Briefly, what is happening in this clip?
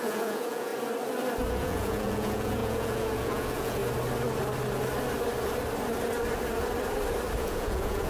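Many honeybees buzzing in a steady, dense drone.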